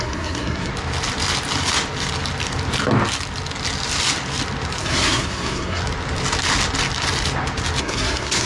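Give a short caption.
Plastic packaging crinkling and rustling as plastic-wrapped gym equipment is handled and lifted out of a cardboard box, with scattered sharp knocks.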